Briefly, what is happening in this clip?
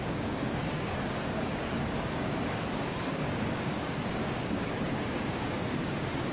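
Muddy floodwater rushing down a street in a torrent and surging around parked vehicles: a steady, unbroken rush of water.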